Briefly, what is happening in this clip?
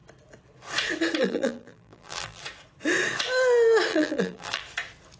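A woman laughing and giggling in short bursts, with drawn-out vocal sounds that slide in pitch.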